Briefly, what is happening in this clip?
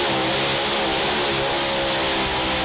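Alcohol-burning, multi-engine super modified pulling tractors. One idles at the line.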